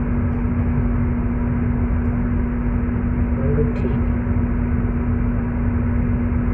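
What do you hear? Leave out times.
A steady machine hum with one constant pitch, of unknown source. A few faint clicks and taps come from a stuffed bell pepper and a china plate being handled.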